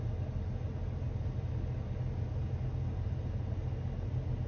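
Cirrus SR22's six-cylinder piston engine running at low power while the plane taxis, a steady low rumble.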